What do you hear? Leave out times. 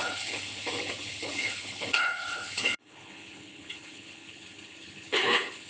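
Metal spatula stirring and scraping in a metal kadai while onions and chopped flat beans (avarakkai) fry and sizzle in oil.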